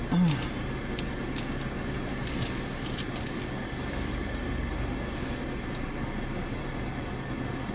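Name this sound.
car interior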